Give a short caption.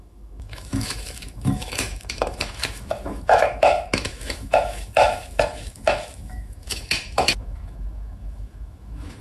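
A spatula scraping and tapping against a bowl while chopped cabbage and onion are mixed with potato starch, in irregular bunches of clicks and scrapes.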